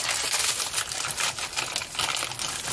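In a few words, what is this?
plastic bag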